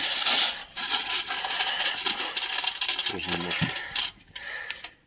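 Alder wood chips pattering and rattling as they are poured out and spread in a thin layer in a smoker; the rustle thins out and stops a little past the middle.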